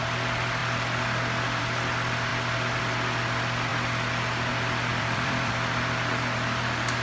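Steady ventilation hum from the building's air-handling system: a low drone with a faint higher tone over an even hiss. A single sharp click sounds near the end.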